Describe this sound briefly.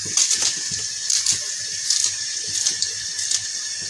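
Kitchen knife slicing a green chilli held in the hand.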